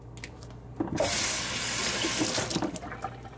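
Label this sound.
water tap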